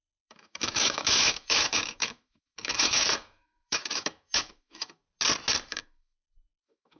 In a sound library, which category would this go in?
Sound effects > Objects / House appliances